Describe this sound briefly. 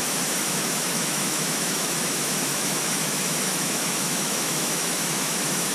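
Steady hiss of a GoPro's built-in microphone with a faint high whine in it, no distinct sounds over it; the slow paint pour makes no audible sound.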